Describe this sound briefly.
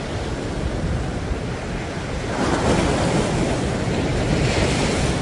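Sea waves surging and breaking, swelling several times.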